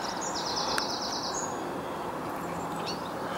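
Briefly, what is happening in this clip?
Small birds chirping over a steady outdoor background hiss.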